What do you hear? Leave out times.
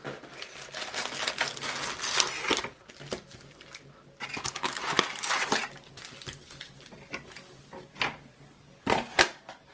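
A box of trading cards being opened by hand: packaging rustles and tears in stretches.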